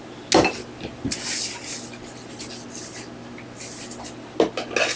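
Plastic top-loader card holders clacking and sliding against each other as trading cards are handled and set down on a table. There is a sharp click about half a second in, then soft rubbing, then a few light taps near the end.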